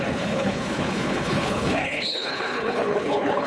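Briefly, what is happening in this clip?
Indistinct voices echoing in a large indoor hall, some of them held on long steady tones.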